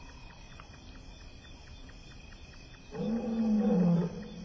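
A male lion roaring in the distance: one long call about three seconds in, lasting just over a second, its pitch falling at the end. Under it runs a faint, regular ticking about five times a second.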